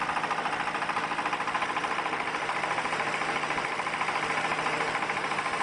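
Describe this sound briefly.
Small single-cylinder diesel engine running steadily with a knocking beat, driving a mini round baler and its bale wrapper, whose machinery runs along with it.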